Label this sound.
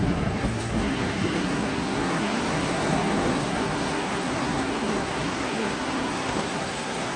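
ocean waves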